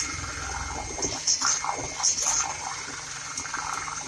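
Electric hand mixer whisking a pot of thick, freshly cooked milk pudding. Its motor noise drops sharply just after the start, leaving a steady hum with wet churning and a couple of short slapping surges from the beaters in the pudding.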